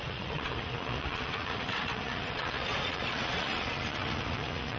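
One-piece wooden tilt-up garage door moving slowly by hand on its Holmes E-900 hinge arms and extension springs: steady creaking and rattling of the hardware and door, with scattered clicks and one sharper click about two seconds in.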